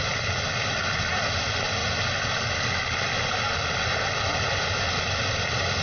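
Steady hiss and low hum of an old optical film soundtrack, with no distinct sound events.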